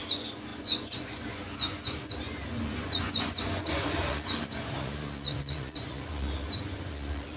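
Domestic chicks peeping: short, high, falling peeps in quick runs of two or three, about twenty in all, stopping about a second before the end, over a low rumble.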